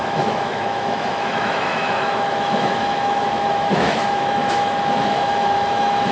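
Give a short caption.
Electric passenger train running at speed, heard from inside the car: a steady rumble of wheels on rail.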